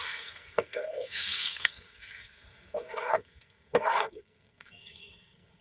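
Steel ladle stirring a watery curry in a metal kadai, scraping along the pan and knocking against its side a few times; the stirring stops about two-thirds of the way through.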